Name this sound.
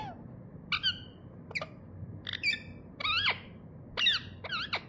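parakeet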